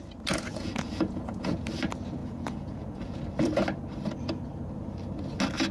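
Scattered clicks and knocks of a Sea-Doo reverse cable and its fittings being handled and drawn out of the plastic housing, over a steady low hum.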